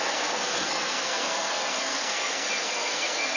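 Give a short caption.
Steady rushing noise of a theme-park dark ride's storm effects, wind and water, as a lightning effect flashes.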